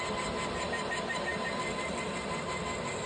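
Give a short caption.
Lathe running, its tool bit taking cuts on the worn conical tip of a live center that spins against a bar held in the chuck.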